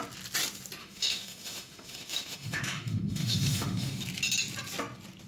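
Plastic wrapping crinkling and rustling as it is handled and pulled off the metal bar of a bicycle baby seat, with sharp clicks and light metal clinks. The rustling is thickest about halfway through.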